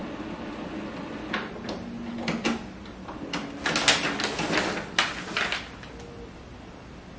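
Canon Pixma iX6820 inkjet printer running its power-on initialization cycle: a steady motor hum, then a quick run of mechanical clicks and clacks from inside, settling quieter about six seconds in.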